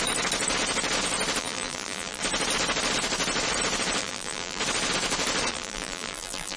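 Several machine guns firing at once in one long, unbroken stream of rapid shots, easing slightly near the end.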